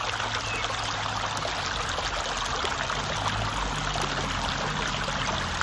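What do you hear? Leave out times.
Shallow river water running steadily over stones, close to the surface.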